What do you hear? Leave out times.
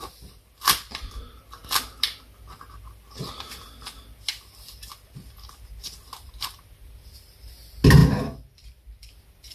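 Pruning secateurs snipping up through a woodpigeon's backbone: a scattered series of sharp snips and crunches of bone.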